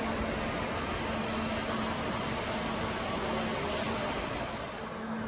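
Steady hum and whir of stationary, coupled Kintetsu limited-express electric trains idling, with a low tone that fades in and out.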